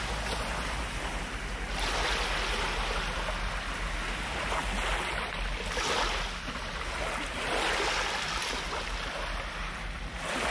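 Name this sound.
waves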